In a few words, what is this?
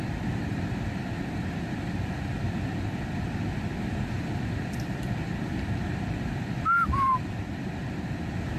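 whistling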